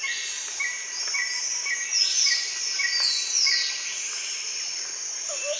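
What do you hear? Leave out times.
Nature ambience.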